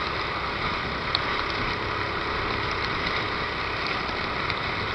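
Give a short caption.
Steady riding noise from a motorcycle on a wet road: engine running under way with wind and tyre noise, picked up by an action camera's built-in microphone in a waterproof case.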